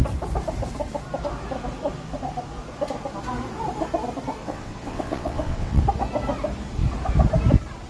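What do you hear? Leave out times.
A flock of chickens clucking, with many short calls running on throughout.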